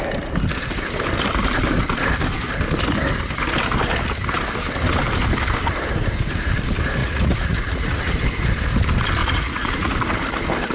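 Mountain bike riding over rough trail: tyres rumbling over dirt and rocks, with constant rattling and many small knocks from the bike, and wind buffeting the microphone.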